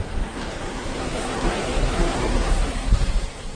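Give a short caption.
Ocean surf washing on the shore.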